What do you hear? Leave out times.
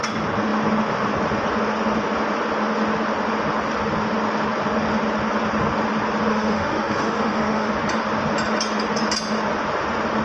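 Powerlooms running: a loud, steady mechanical clatter with a constant hum.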